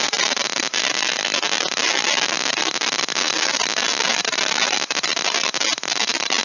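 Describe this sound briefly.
Handheld compact router running and cutting a deep mortise in a wooden board: a dense, crackling noise of the bit chewing through the wood.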